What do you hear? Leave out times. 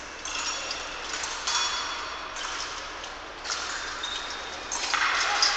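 Épée blades clinking and fencers' feet tapping and scuffing on the piste.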